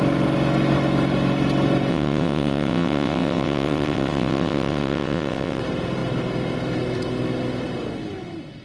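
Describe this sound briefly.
Tractor diesel engines running under load while pulling a plough through mud.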